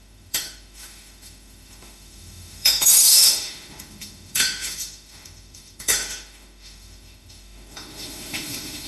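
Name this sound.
pots and pans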